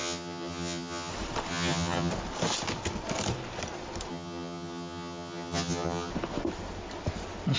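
A cat stepping across corrugated-cardboard scratching pads: soft, irregular scratchy clicks and rustles of paws and claws on cardboard, with a louder scuffle near the end.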